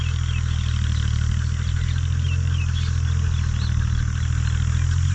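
Steady low rumble with a high hiss above it and faint short chirps scattered through.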